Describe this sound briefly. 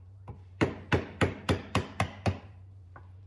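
A small ball-peen hammer taps the rear crankshaft seal into an LS engine's rear cover.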